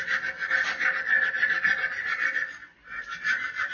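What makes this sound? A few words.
file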